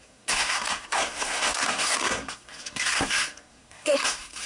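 Expanded polystyrene foam board being torn and broken off a fibre-cement roof sheet, crunching and squeaking in several separate bursts, with a short sharp knock a little after two and a half seconds in. The glued foam breaks apart instead of coming loose from the adhesive.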